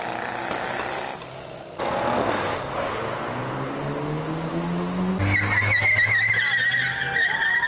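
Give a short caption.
Cars revving and accelerating away one after another, their engine notes climbing and falling in pitch, with crowd voices behind.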